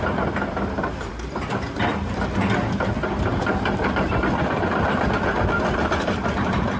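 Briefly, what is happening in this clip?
Volvo EC140EL tracked excavator running as its boom, arm and bucket are worked.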